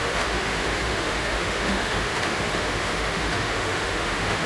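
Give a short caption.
Steady rain falling, an even hiss with a few faint ticks.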